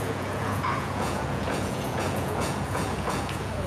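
Spoon and fork clicking against a ceramic plate several times while eating, over a steady low rumble and background chatter of a busy restaurant.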